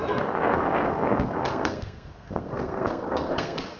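Running footsteps on a stone floor, with loud rustling noise on the camera's microphone as the runner sprints, and several sharp footfalls in the second half.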